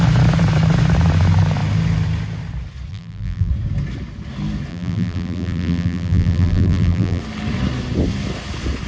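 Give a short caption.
Off-road vehicle engines running under load as Willys trucks crawl along a muddy trail.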